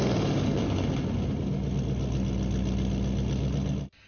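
Car engine revving, then holding a steady note. It cuts off suddenly at the end.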